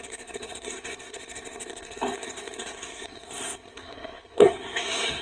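Seasoned salt shaken from a shaker, the grains pattering faintly in quick fine ticks onto raw chicken wings in a foam tray for about three and a half seconds. A single sharp click comes near the end.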